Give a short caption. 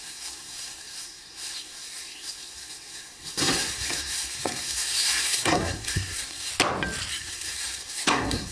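Cleaver chopping garlic on a wooden chopping board.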